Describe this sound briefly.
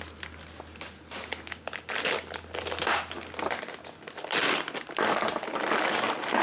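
Plastic bubble wrap crinkling and rustling in the hands as a package is unwrapped. It comes in irregular bursts.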